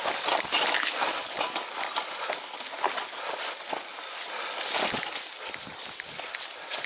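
Irregular crunching and rustling of movement through forest undergrowth, dense crackles with no steady rhythm, and a faint high peeping a few times near the end.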